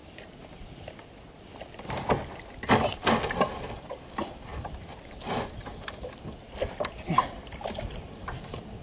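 Handling noise from a fly angler in a kayak: short knocks and rustles as fly line is stripped and cast from the boat, starting about two seconds in.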